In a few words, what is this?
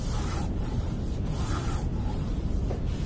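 rolling pin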